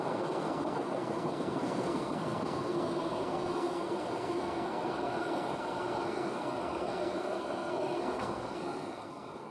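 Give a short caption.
Freight train cars passing at speed, their steel wheels rolling over the rails in a steady loud rumble.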